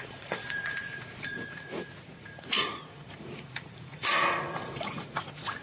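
Cow drinking from a steel bowl: a run of knocks and clinks against the metal bowl, with a brief high ringing about a second in, and two louder sudden sounds about three and four seconds in, the second ringing on for about a second.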